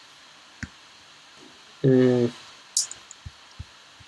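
A few small clicks at the computer while code is navigated. There is a soft click near the start, a sharp click about three seconds in, and a few faint ticks after it. A short hummed 'hmm' comes just after two seconds.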